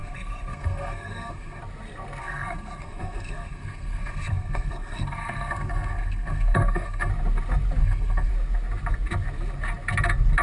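Wind rumbling on the microphone and water along the hull of a sailing yacht under way, with one sharp knock about six and a half seconds in.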